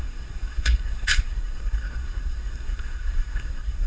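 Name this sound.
pistol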